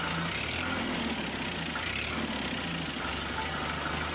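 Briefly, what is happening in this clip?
Sonalika tractor's diesel engine idling steadily through its original factory-fitted silencer, the pitch briefly rising and falling a few times.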